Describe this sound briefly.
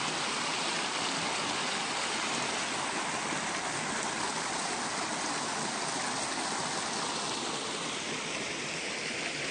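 Shallow river rushing over stones in a small rapid: a steady rush of water whose tone sweeps slightly a few times.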